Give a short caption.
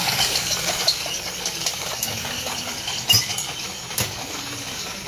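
A steady mechanical running noise with a few sharp knocks.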